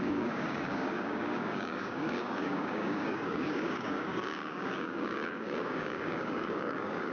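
Several MX2 motocross bikes racing on the track, their engines revving up and down as they ride.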